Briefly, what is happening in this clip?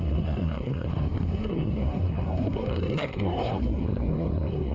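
Steady rush of wind and road noise from a motorcycle riding at highway speed.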